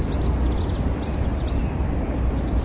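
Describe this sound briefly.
City park ambience: a steady low rumble of distant traffic, with small birds chirping now and then.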